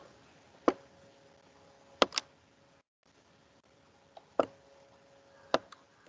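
About seven sharp computer mouse clicks at irregular intervals, over a faint steady hum.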